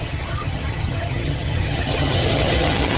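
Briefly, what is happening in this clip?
Street traffic rumble with a vehicle passing.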